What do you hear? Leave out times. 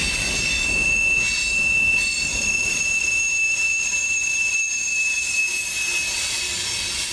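Freight cars rolling past on steel rails: a steady rush of wheels on track.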